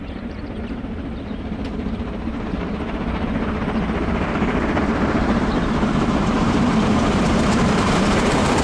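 Class 01 express steam locomotive 01 0509-8 approaching at speed with a passenger train, its rapid exhaust beat and running gear growing steadily louder until it reaches the camera near the end.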